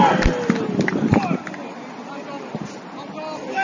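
Footballers shouting on the pitch, with two dull thuds about half a second and just over a second in. After that the shouting dies down to quieter open-air background, with one short held call near the end.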